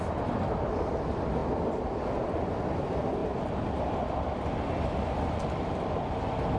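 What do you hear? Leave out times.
A Class 317 electric multiple unit heard from inside the carriage, running with a steady rumble of wheels on rail.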